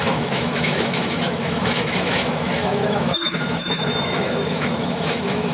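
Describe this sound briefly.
Steady low background hum with scattered light clicks and taps.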